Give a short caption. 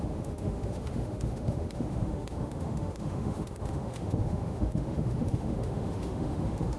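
Wood fire crackling in a fireplace: frequent sharp snaps and pops over a steady, deep rumbling noise.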